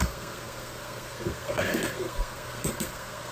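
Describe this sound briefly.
A few faint, scattered clicks from a computer mouse and keyboard, used to select and copy text, over near-silent room tone.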